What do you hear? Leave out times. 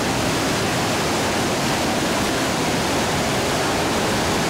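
A large waterfall's falling water rushing, a loud, steady, unbroken noise.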